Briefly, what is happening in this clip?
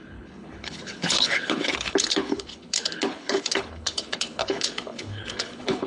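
A wrench working the 10 mm mounting nut and bolt of a Jeep Cherokee XJ's ignition coil.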